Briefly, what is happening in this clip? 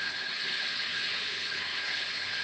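Sawmill band saw running and cutting through a log: a loud, steady mechanical whine and hiss.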